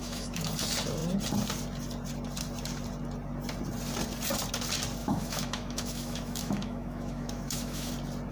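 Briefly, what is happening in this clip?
Paper and drafting tools handled on a table: scattered light taps, clicks and paper rustles over a steady low hum.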